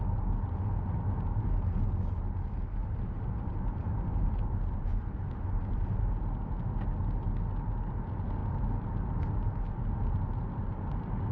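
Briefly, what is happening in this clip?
A car driving: a steady, low rumble of engine and tyre noise.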